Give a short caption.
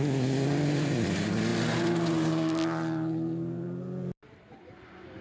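Rally car engines at hard throttle on a gravel stage, revs rising and falling repeatedly with gear changes and lifts.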